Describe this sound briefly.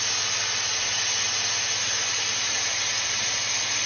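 High-speed metal-cutting circular saw machine working on thick-wall tube.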